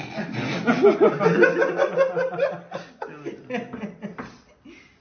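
Men laughing loudly together. A hearty burst of laughter lasts about three seconds, then dies down into shorter chuckles.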